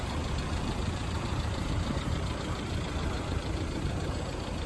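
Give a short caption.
Toyota Sport Rider's 1KD-FTV 3.0-litre four-cylinder common-rail turbodiesel idling, a steady low hum.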